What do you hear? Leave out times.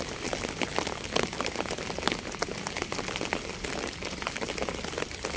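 Rain falling steadily, a dense patter of many small drops.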